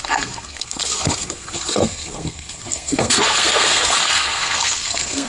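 Water splashing and sloshing, with two sharp knocks in the first two seconds and a longer stretch of splashing about three seconds in.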